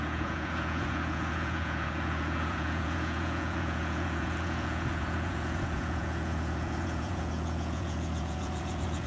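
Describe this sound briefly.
Light two-bladed helicopter running on the ground with its rotor turning.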